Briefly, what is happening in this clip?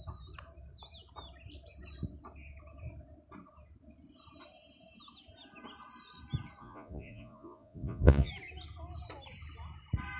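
Birds chirping and calling in short rising and falling notes.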